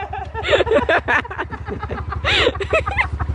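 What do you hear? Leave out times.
Dirt bike engines idling with a steady rapid putter, under people laughing and chuckling.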